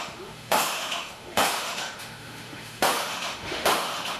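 Handgun shots at an outdoor range: five sharp reports at an uneven pace, roughly one a second, each with a short echo tail.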